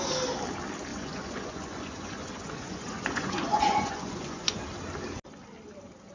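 Plastic spatula stirring mutton karahi in a pan of simmering tomato gravy: wet, sloshing stirring noise with a few light scrapes against the pan. It cuts off sharply about five and a half seconds in, leaving only a faint sound.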